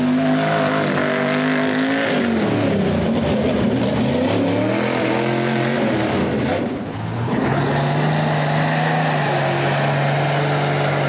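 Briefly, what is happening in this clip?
Lifted mud truck engines running while the trucks churn through deep muddy water.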